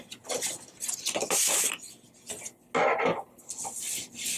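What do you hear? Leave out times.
Construction paper rustling and sliding on a tabletop as folded paper and small cut-out paper feather shapes are handled and laid out, in irregular short bursts.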